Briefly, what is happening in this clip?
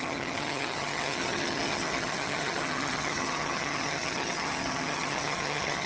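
Helicopter close overhead.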